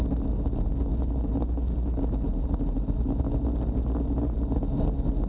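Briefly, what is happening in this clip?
Steady wind rushing over a bike-mounted camera's microphone while a road bike is ridden, with a low rumble from the road and no breaks.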